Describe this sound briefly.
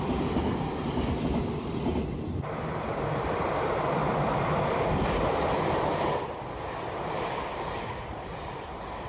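Passenger trains passing close by at station platforms: loud rumbling running noise with wheels clattering over the rail joints and some wheel squeal. The sound is a series of separate train passes joined by abrupt cuts.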